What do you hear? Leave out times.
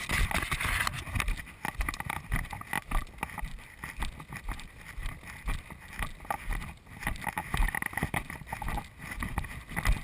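Footsteps and the rustle of grass and brush against legs and the body-worn camera while walking through tall vegetation.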